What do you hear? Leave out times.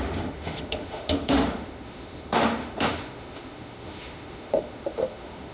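Hard plastic clicks and clacks as a Ninja blender cup is twisted off its motor base and the blade lid is unscrewed and set down on a stainless steel counter.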